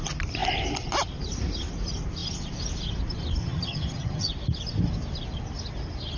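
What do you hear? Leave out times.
Small birds chirping over and over in short, high calls, over a low steady rumble.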